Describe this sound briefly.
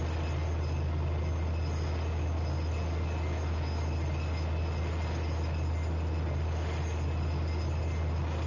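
Borewell drilling rig running flat out, its air compressor blowing water and air up out of the borehole in a steady gush, over a deep, constant engine drone with a thin high whine. The sound does not change.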